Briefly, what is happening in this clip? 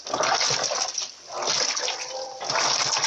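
Electrolux Silent Control 16 kg top-loading washer agitating a load of sneakers in low, soapy water.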